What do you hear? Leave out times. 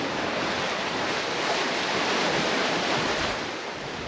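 Sea water rushing and splashing steadily along a sailing catamaran's bow and hulls under way, with wind buffeting the microphone.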